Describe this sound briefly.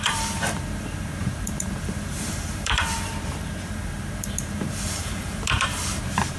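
Computer keyboard keystrokes and mouse clicks, scattered singly and in short bursts of a few presses, over a faint steady electrical hum.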